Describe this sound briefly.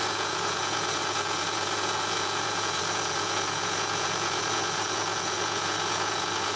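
Metal lathe running with a carbide tool taking a cleanup cut along a hot-rolled mild steel bar to remove the mill scale: a steady mechanical running noise with a constant hum.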